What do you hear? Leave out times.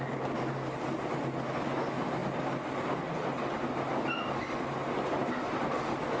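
JR 115 series electric multiple unit running at steady speed: continuous rumble of wheels on rail and traction motor hum.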